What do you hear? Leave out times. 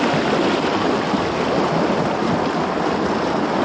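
Shallow, snowmelt-fed mountain creek running fast over rocks, close to the microphone: a steady rush and babble of water.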